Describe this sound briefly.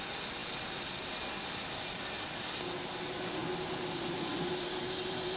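Homemade wide-cut bandsaw mill running, its band blade sawing lengthwise through a red oak crotch log, with the mill's motor drone under a steady, loud cutting noise.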